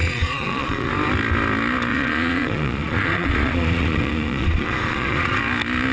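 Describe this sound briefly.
Dirt bike engine revving up and falling back again and again as the rider accelerates and shifts through the gears on a motocross track, heard close up from an onboard camera, with wind noise and occasional low thumps.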